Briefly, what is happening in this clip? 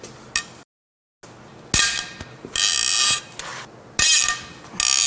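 Cylinder head bolts on a Toyota 2GR-FE V6 being broken loose and backed out with a breaker bar and socket. The sound is a run of sharp metal clicks, knocks and clinks.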